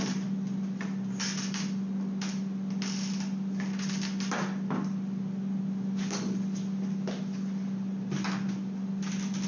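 Light knocks and clicks of PVC pipe and fittings being handled and fitted together, with short rustles, over a steady low hum.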